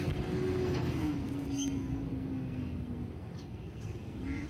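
Motor vehicle engine running, a steady drone over low rumble that drops in pitch about a second in and climbs again near the end, as when easing off and then accelerating. A couple of short bird chirps sound over it.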